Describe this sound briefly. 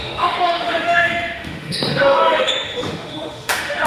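A basketball being dribbled on a hardwood gym floor during play, with voices calling out across a large gym.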